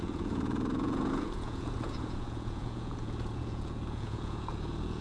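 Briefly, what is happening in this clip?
1998 Kawasaki KLR250's single-cylinder four-stroke engine running under way.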